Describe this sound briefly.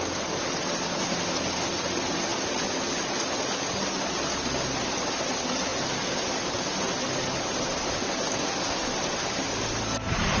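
Small mountain stream cascading over rocks, a steady rushing of water.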